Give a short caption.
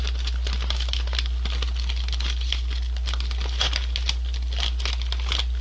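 A plastic Cheetos snack bag being torn open and handled: irregular crinkling and tearing throughout, over a steady low hum.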